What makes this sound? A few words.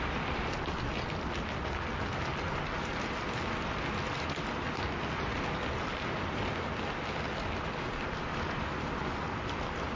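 keyboard typing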